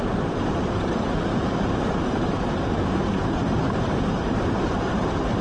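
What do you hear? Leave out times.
A bird calling: two long whistled notes.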